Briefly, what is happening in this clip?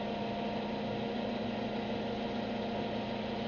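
Truck engine idling steadily at an even pitch.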